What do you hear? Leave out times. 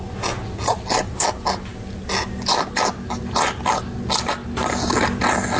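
Slurping through a plastic straw pushed into braised bones, drawing up the juices with air.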